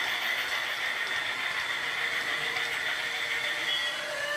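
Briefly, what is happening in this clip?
Battery-powered toy steam locomotive running on its plastic track: a steady whine from its small electric motor over a rolling, rattling noise.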